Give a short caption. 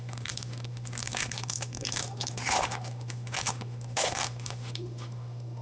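Foil card-pack wrappers of Panini Elite Draft Picks football crinkling and tearing as the packs are handled and opened by hand, with rustling from the cardboard hobby box.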